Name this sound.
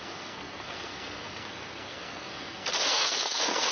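cutlery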